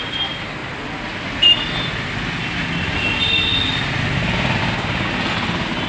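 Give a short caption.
Road traffic with vehicle horns tooting again and again.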